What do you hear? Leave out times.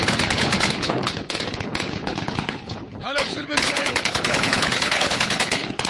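Sustained automatic gunfire.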